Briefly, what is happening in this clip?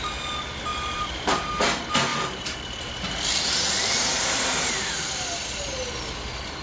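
Diesel shunt truck (terminal tractor) reversing with a baggage trailer.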